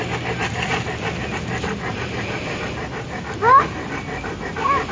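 Black-and-grey dog panting steadily with its mouth open. About two-thirds of the way through, a short, high, rising squeak cuts in as the loudest sound, and a fainter one follows near the end.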